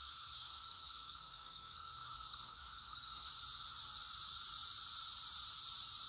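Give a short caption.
Chorus of 17-year periodical cicadas.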